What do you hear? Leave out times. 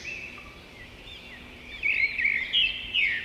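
Birds chirping in several bursts of quick, high calls over a faint steady background noise.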